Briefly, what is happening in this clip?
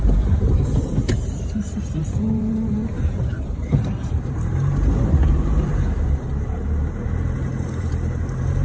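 A four-wheel-drive vehicle's engine running at low speed, heard from inside the cab, its hum swelling and easing a little as it creeps along. A few short knocks sound along the way.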